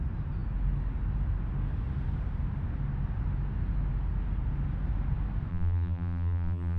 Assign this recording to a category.
Soundscapes > Urban